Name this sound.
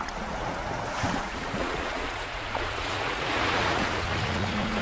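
sea waves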